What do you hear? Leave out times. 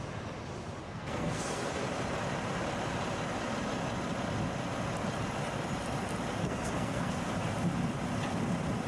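Diesel semi-trucks hauling shipping containers run close by, a loud steady engine noise.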